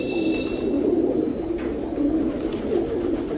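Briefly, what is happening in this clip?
A flock of domestic fancy pigeons cooing continuously, many low, burbling calls overlapping into one steady chorus.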